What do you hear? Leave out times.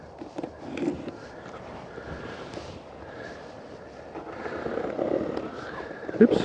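Knife slitting packing tape along the seam of a cardboard box, with hands scraping and handling the cardboard.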